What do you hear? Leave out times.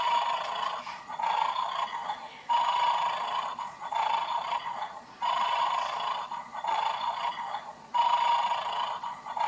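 Battery-powered toy bulldog from the Bad Dog game snoring through its small speaker.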